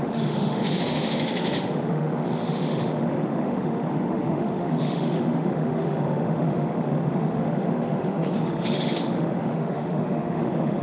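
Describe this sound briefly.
Steady road-traffic rumble with the lowest bass filtered out, and birds calling over it with many short high chirps and calls scattered throughout.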